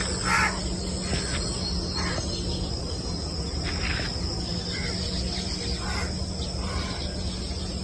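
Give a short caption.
Rural dawn ambience: a steady high trill of insects.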